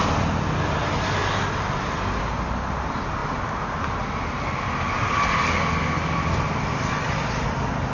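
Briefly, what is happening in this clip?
Steady road traffic noise of motor vehicles going past, with a few short knocks from a knife and coconut being handled on a wooden cutting board.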